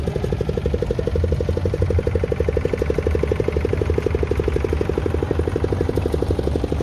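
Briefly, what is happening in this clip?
Vintage stationary engines running with a rapid, even putt-putt of firing strokes.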